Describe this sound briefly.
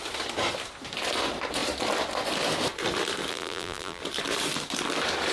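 Roll of paper-faced fiberglass insulation being cut and pulled about by hand, its paper facing and batt rustling and crackling irregularly.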